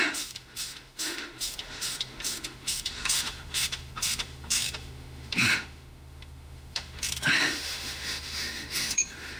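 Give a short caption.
Ratchet wrench clicking in quick strokes as it turns a bolt on a Mercedes 722.6 automatic transmission's oil pan.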